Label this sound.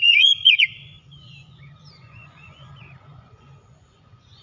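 magpie-robin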